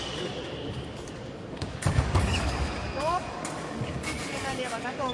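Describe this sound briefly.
Fencers' footwork on the piste in a large, echoing sports hall: several sharp stamps and thuds of lunging and advancing feet, with brief high shoe squeaks, over a murmur of background voices.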